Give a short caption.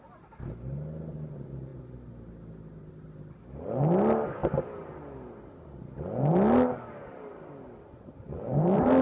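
Exhaust of a BMW 640i's 3.0-litre twin-turbo inline six, idling and blipped by the throttle while parked.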